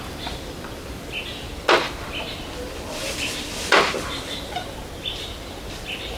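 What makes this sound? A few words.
impact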